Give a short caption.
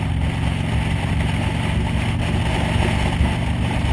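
Motorcycle engine running under way with wind and road noise.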